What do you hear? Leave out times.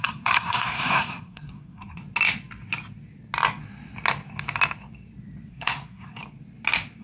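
Sticks of dustless colour chalk clicking and clattering as they are handled and set down on a wooden board. Irregular sharp clicks are mixed with a few longer stretches of scraping and cardboard rustling from the chalk box.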